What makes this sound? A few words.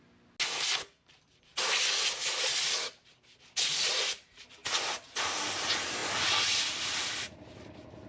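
air blow gun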